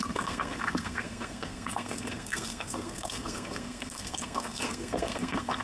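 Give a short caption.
Close-miked chewing of rice and curry eaten by hand: many small irregular mouth clicks and bites, with a faint steady hum underneath.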